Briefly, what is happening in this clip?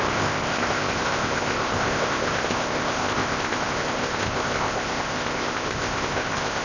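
Rain falling steadily, an even hiss of drops on surfaces that keeps up without a break.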